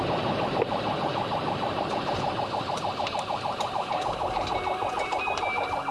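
Police car siren sounding in a rapid warble of many pulses a second, over the steady road and engine noise of a patrol car at pursuit speed.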